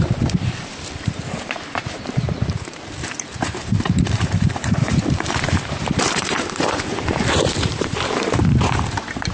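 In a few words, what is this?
plastic bottle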